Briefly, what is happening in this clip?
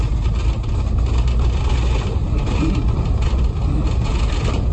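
Inside a Hong Kong double-decker bus: the engine and drivetrain run under way with a loud low rumble and whining tones that glide up and down.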